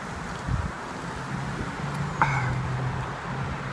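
A man quietly drinking beer, with faint swallowing sounds. A low, steady engine hum from a passing vehicle comes in about halfway through.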